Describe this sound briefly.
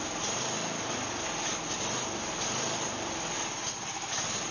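MTD lawn tractor engine being started.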